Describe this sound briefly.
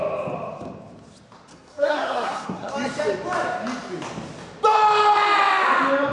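Wrestlers' bodies thudding and slamming onto the canvas of a wrestling ring, several sharp impacts, over shouting voices.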